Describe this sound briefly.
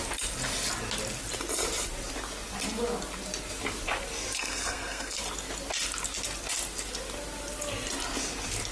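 Close-miked eating sounds: chewing rice and curry.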